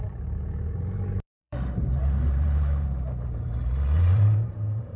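An off-road rock crawler's engine running at low speed, revved up briefly about four seconds in. The sound drops out completely for a moment about one and a half seconds in.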